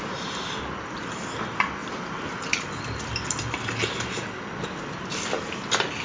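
Eating at a table: scattered light clicks of chopsticks and a spoon against plates and bowls, over a low steady room hiss.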